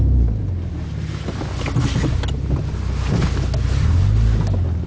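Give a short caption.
Toyota Crown GS131's 1G-GZE supercharged straight-six engine pulling at low speed, its revs rising and falling in several short throttle blips as the car creeps over rough ground. Sharp cracks and crackles of twigs and brush snapping under the tyres and against the car come between the blips.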